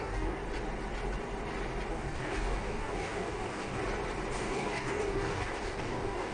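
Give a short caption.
A train passing close by: loud, steady rail noise with wheel clatter.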